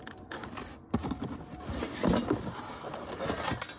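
Corrugated cardboard packing rubbing and scraping as hands pull a cardboard insert out of a shipping box. There are a few sharper knocks, the loudest about two seconds in.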